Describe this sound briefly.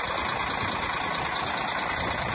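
Mercedes-Benz Tourismo coach's rear-mounted diesel engine idling steadily, heard close up at the open engine bay.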